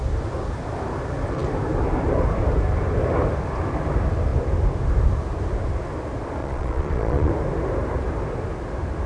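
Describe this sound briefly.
Jet airliner on landing approach, a steady low rumble that swells slightly and eases off again.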